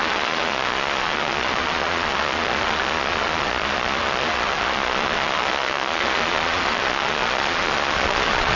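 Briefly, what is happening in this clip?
Heavy tropical rain pouring down, a loud, steady hiss with a low rumble underneath.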